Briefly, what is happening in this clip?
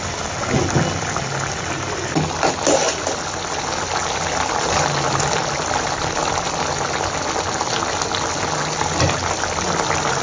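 Thin potato curry bubbling and simmering in an aluminium kadai, a steady hiss, with a spoon knocking against the pan a few times.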